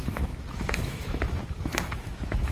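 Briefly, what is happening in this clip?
Footsteps of several people walking forward, a quiet, uneven series of thumps.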